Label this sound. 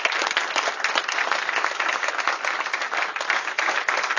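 applause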